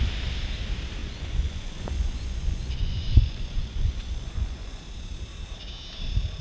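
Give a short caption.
Controlled demolition blast: a TNT charge detonating unexploded cluster bombs buried in a pit.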